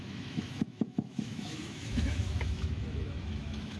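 Handheld microphone being picked up and handled: a few short knocks a little over half a second in, then a steady low rumble from about halfway on.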